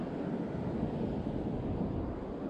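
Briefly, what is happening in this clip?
Ocean surf breaking and washing on a rocky shore, a steady rushing, with wind gusting across the microphone.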